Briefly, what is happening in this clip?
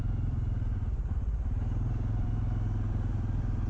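Honda CT125 Hunter Cub's 125 cc air-cooled single-cylinder engine and exhaust while riding, the engine note rising and falling with the throttle and gear changes.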